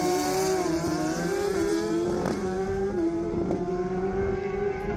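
Drag-racing motorcycle engine held at high revs, its pitch fairly steady with slight wavers, with a couple of sharp cracks.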